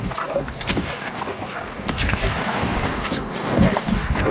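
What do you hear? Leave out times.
Oars dipping and splashing as an inflatable dinghy is rowed into the shallows, with wind buffeting the microphone.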